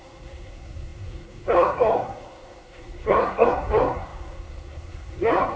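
A dog barking in three short bouts of two or three barks each, a second or so apart.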